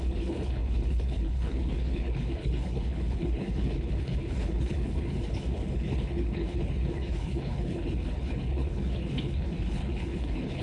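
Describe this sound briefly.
Steady cabin noise inside a Boeing 737-800 on its landing approach: a constant deep rumble from its CFM56-7B turbofans and the airflow, with a lighter hiss on top.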